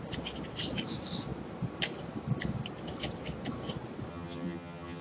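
Black marker pen writing on paper: faint, irregular scratchy strokes as letters are drawn.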